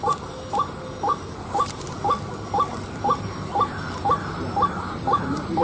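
White-breasted waterhen calling: a short hoarse 'kruak' repeated evenly about twice a second without a break.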